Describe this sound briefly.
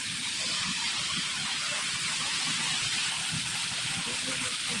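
Illuminated fountain jets spraying and splashing down into the pool, a steady hiss of falling water.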